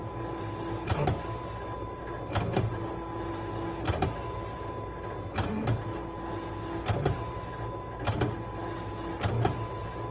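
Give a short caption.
Silhouette Cameo cutting machine plotting with a Sharpie.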